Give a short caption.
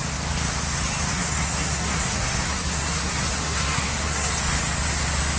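Steady wind rumbling on the microphone over an even outdoor hiss.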